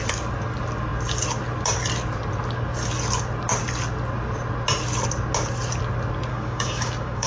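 A utensil clinking against a bowl, about seven sharp, irregular clicks, as cooked shrimp are mixed into a thick frying batter. A steady low hum runs underneath.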